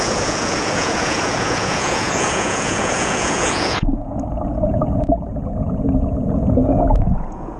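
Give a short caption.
Rushing water of a rocky mountain stream tumbling over small cascades, a steady rush.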